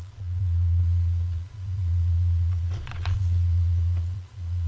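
A loud, steady low hum on one deep tone, dipping briefly about every second and a half. A couple of faint mouse clicks come about three seconds in.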